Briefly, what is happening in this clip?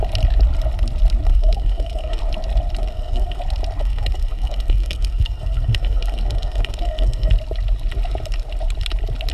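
Underwater sound picked up by a camera in its waterproof housing while snorkelling over a coral reef: a muffled wash of water with a strong low rumble and a steady hum, sprinkled with frequent faint clicks and crackles.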